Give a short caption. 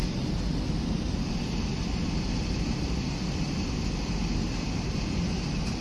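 Steady engine and airflow noise of an Airbus A321 airliner in flight, heard from inside the passenger cabin.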